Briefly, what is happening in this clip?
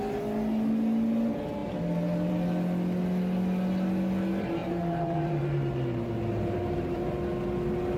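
Car engine at full throttle during a highway roll race, heard from inside the cabin: its pitch climbs, drops back at each upshift and climbs again through several gears.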